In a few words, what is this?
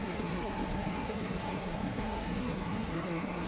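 metro train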